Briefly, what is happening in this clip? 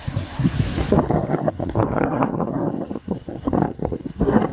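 Indistinct voices of people talking nearby, with wind on the microphone.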